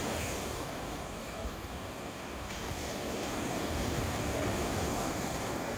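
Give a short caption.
Sea surf breaking on a sandy beach.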